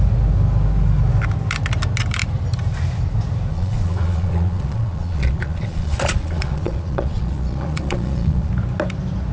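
A utility knife cutting aloe vera leaves, with the leaves being handled: scattered sharp clicks, a quick cluster about one and a half seconds in and single ones later, over a steady low hum.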